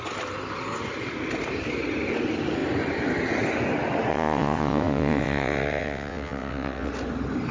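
A motor vehicle passing by: its engine and tyre noise build to a peak about four and a half seconds in, then fade.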